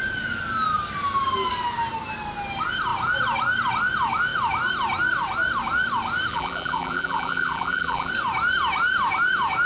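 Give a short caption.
Police boat sirens.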